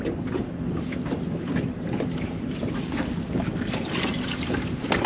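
Boat motor running steadily with a low hum, with wind on the microphone and a few light knocks around the boat.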